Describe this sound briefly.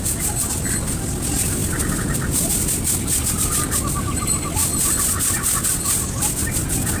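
Chickens clucking faintly, in scattered short calls.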